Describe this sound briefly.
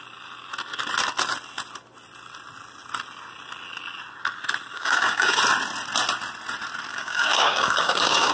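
Battery-operated toy car running along a flexible plastic race track, making a continuous clattering rattle as its small motor and wheels work over the track links. A few scattered clicks come first as it is handled and set down.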